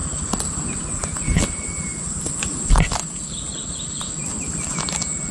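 Outdoor ambience with a steady high insect buzz. Twice, a run of short bird chirps ends in a held whistle, and a sharp thump about two and a half seconds in is the loudest sound.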